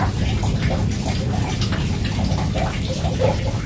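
Pond water sloshing and lapping at the surface, stirred up by fish, with scattered faint drips and ticks.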